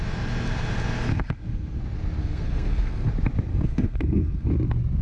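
Ford F-250 pickup driving fast in reverse, heard from inside the cab: a steady engine and road rumble with wind noise. There is a single knock about a second in.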